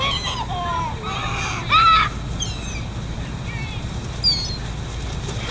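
Gulls calling overhead: a run of repeated squealing calls, loudest right at the start and again about two seconds in, with fainter higher calls in between and near the end.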